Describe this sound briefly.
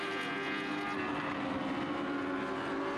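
Several race car engines running at speed on an oval track, their pitch rising and falling as the cars go round.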